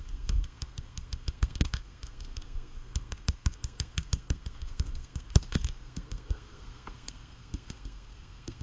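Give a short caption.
Fingertips and nails tapping and scratching on a small plastic water bottle close to the microphone: a quick, irregular run of sharp clicks that keeps going, now denser, now sparser.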